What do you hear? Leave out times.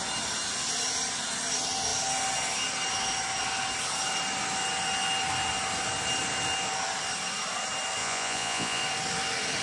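DeWalt 60V FlexVolt brushless handheld blower running steadily: a rush of air with a steady fan whine on top.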